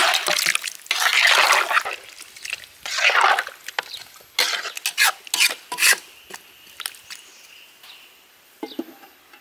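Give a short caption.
Chef's knife chopping green onions on a round wooden chopping board: after some scattered knocks and scrapes and a short quiet spell.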